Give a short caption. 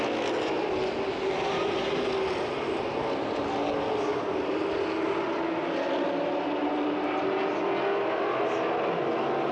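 A pack of short-track race trucks running at racing speed, their engines making several overlapping notes that waver in pitch.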